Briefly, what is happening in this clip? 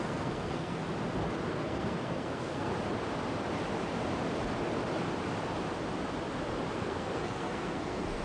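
Heavy storm surf, seas of about 20 feet, breaking and churning against a rocky shore, a continuous, steady wash of noise.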